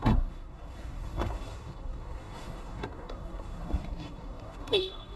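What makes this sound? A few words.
car door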